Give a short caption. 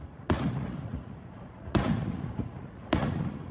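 Aerial firework shells bursting in the sky.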